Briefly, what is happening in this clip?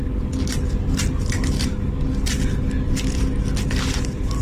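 A kitten biting and tearing at long, narrow plant leaves: a string of short, crisp rips and crunches at irregular intervals, over a steady low hum.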